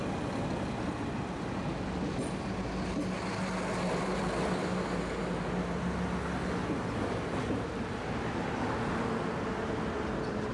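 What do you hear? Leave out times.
A diesel railcar, the former Sanriku Railway 36-type, passes close with its engine running.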